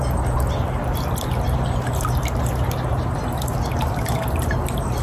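Wet magnet-fishing rope being hauled up hand over hand, water dripping and trickling off it, with faint scattered ticks over a steady low rumble.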